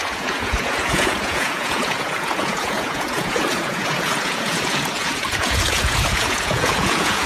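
Sea water washing and lapping against a rocky shore, a steady hiss of small waves, with a short low rumble about five and a half seconds in.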